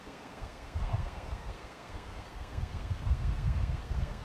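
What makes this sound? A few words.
rumble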